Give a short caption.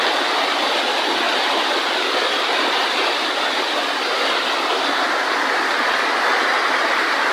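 Heavy typhoon rain pouring steadily, a dense, even hiss.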